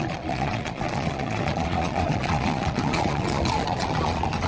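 Shod horses' hooves clattering on the road in a rapid run of clicks, under the mingled voices and shouts of a street crowd.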